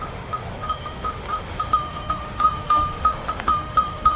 Monteils, Sheep and Goats
The noise is not due to the manipulation noise but the animals walking near the microphone.